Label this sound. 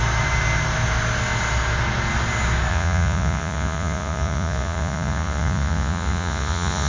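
RC helicopter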